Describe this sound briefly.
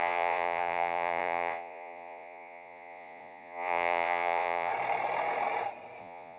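Sound-decoder recording of a Class 37 diesel's English Electric V12 engine thrashing under power through a model locomotive's small speaker.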